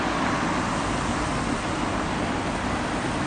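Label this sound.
traffic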